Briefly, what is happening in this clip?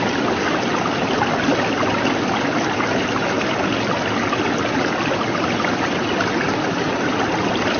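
Steady sound of a running stream, an even rushing trickle of water.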